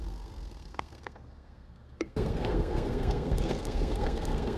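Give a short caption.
Wind rush and tyre noise from a road bicycle being ridden, picked up by a handlebar-mounted camera.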